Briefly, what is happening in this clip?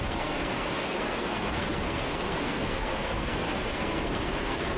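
Water rushing steadily over a weir.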